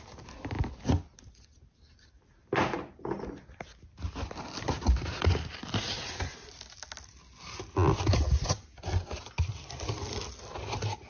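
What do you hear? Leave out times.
Handling noise from unboxing: irregular scrapes, rustles and knocks as packaging is opened and pulled apart, with a couple of short pauses.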